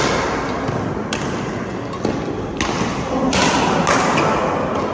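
Badminton rackets striking a shuttlecock during a rally: about seven sharp cracks at irregular spacing of half a second to a second, over a low background hum of the hall.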